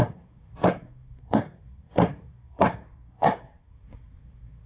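Door wedge hammered down on a plastic Lego brick: six sharp knocks about two-thirds of a second apart, stopping about three and a half seconds in.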